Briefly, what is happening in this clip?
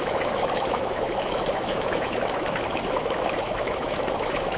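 Bathwater running and trickling steadily, an even wash of water noise with no breaks.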